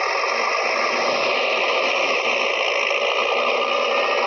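Steady rolling noise of a plastic toy excavator's wheels running over rough concrete. It starts abruptly and holds level.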